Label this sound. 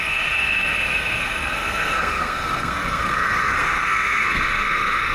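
ducted fan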